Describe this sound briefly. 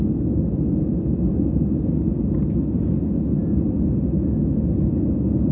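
Jet airliner cabin noise: the steady low drone of the engines and rushing air heard from a window seat, even and unchanging throughout.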